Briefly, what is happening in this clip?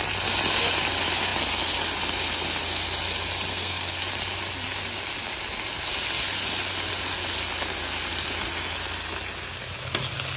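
Birria tacos frying on a steel flat-top griddle.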